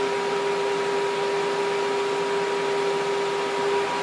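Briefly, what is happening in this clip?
DC TIG welding arc from an EWM Tetrix 300 AC/DC Comfort 2.0 inverter burning on stainless steel at about 120 A, without pulse or filler wire: a steady hiss with a constant buzzing tone.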